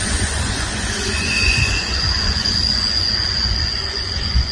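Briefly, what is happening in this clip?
Freight train cars rolling past with a steady rumble and thin, high wheel squeal.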